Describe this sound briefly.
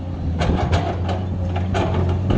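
Komatsu PC210 hydraulic excavator's diesel engine running steadily under load while it digs, with repeated scrapes and clanks of the steel bucket in the earth.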